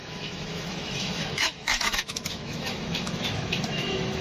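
Packing tape worked off its roll and pressed onto a cardboard box: a short ripping burst about one and a half seconds in, then a quick cluster of crackles and taps, with a few lighter ticks after. A steady low rumble runs underneath.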